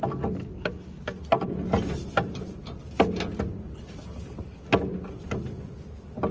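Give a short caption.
Scattered metal knocks and clunks as a Scotch yoke hydraulic lift pump is worked loose inside a tractor's rear transmission housing. A few knocks come early.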